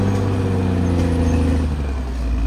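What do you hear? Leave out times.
Caterpillar D6R XL bulldozer's diesel engine running steadily.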